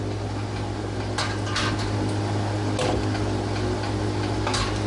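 A handful of sharp clinks from glass canning jars gripped in a metal jar lifter and set down into a water-bath canner, the loudest about three seconds in, over a steady low hum.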